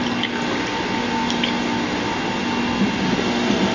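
Electric centrifugal juicer running steadily, its motor and spinning mesh basket giving an even hum, with juice trickling from the spout into a bowl.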